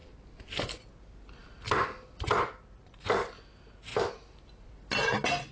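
Cleaver chopping smashed cucumbers into large chunks on a wooden cutting board: about seven sharp knocks of the blade through the cucumber onto the wood, roughly a second apart, with a quick pair of knocks near the end.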